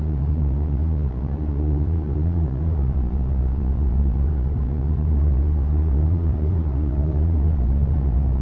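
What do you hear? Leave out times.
An Alexander Dennis Enviro500 Euro 5 double-decker bus heard from its lower deck, with the diesel engine pulling the bus up to speed.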